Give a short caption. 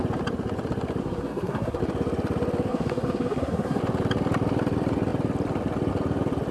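Motorcycle engine running steadily while riding along a rutted dirt track, with a few faint knocks along the way.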